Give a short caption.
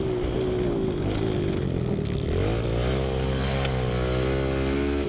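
Kawasaki KLX110 pit bike's small four-stroke single-cylinder engine, heard from on board while riding, revving up and falling back over and over as the throttle is worked.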